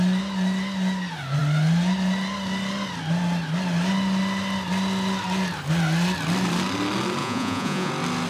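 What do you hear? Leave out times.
Mega mud truck engines at high revs with tires spinning on wet concrete.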